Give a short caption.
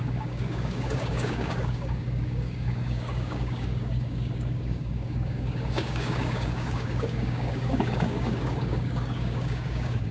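A boat engine drones steadily at a low pitch with an even throb. A few faint brief rustles come over it.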